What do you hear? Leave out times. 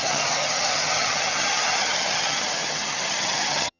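High-pressure water jet from a pressure washer wand hissing steadily against brick.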